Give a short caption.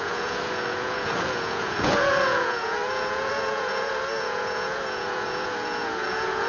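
Whine of a 250-size FPV racing quadcopter's brushless motors and propellers heard from the onboard camera, several close pitches rising and falling together with the throttle.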